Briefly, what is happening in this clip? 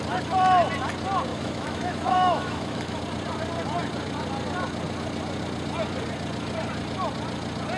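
Voices calling and shouting across an outdoor football pitch.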